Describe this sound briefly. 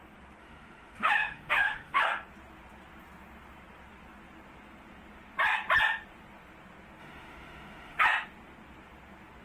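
A dog barking in short, sharp barks, about nine in all: single barks and quick runs of two or three.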